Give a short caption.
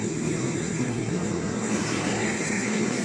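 A motor vehicle's engine running steadily at an even pitch.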